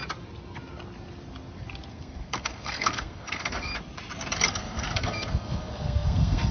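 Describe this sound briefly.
Coins dropped one after another into a drink vending machine's coin slot, clinking and rattling down through the coin mechanism in several short clusters, with a couple of brief high tones from the machine.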